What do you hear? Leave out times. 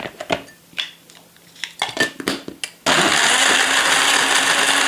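A run of knocks and clicks.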